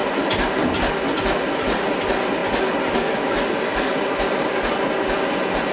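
Tuxham single-cylinder two-stroke hot-bulb semi-diesel running at a slow, steady beat of roughly two firing strokes a second, with a mechanical clatter on each stroke.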